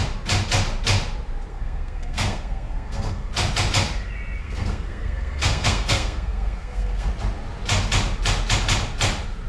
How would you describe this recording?
rewriting 18 textual fragments, written at Karl Liebknecht Straße 11, Berlin, part of ”Sitting by the window, on a white chair. Karl Liebknecht Straße 11, Berlin”, window, wind, typewriter, leaves and tree branches, yard ambiance